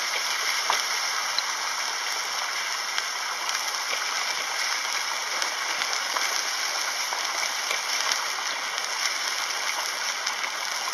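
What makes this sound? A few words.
frying pan sizzle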